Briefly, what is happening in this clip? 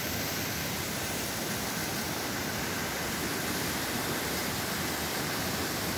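Steady rushing of a waterfall, water pouring and splashing down over large rocks close by.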